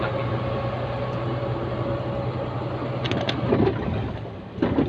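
Truck engine running steadily while driving, heard from inside the cab, with a few short clicks or rattles a little over three seconds in and a brief dip in loudness near the end.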